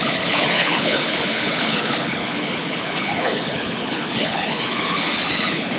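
Children's voices and calls over a steady hubbub of chatter and background noise.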